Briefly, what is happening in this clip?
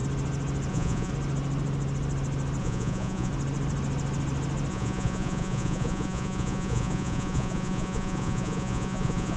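Helicopter in flight: a loud, steady drone of engine and rotors with a strong low hum.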